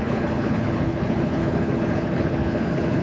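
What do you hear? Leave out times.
Scania R500 V8 diesel truck engine running under way, heard inside the cab as a steady low drone with road noise, its pitch shifting a little now and then.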